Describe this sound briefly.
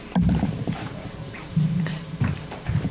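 Soft, scattered laughter and chuckling from a few people, broken by several light knocks.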